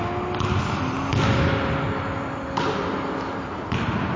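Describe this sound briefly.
Basketball bouncing on a hardwood gym floor during dribbling drills.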